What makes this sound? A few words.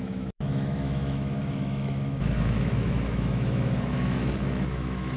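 aircraft engine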